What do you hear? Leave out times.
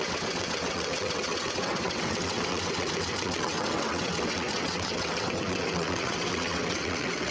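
Diesel engines of hydraulic crawler excavators running steadily while they dig rock.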